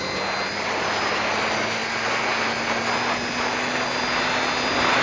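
Radio-controlled model plane's motor and propeller running at high power during the climb, heard close up from the onboard camera with air rushing past the microphone. The steady drone and high whine edge slightly up in pitch and grow louder.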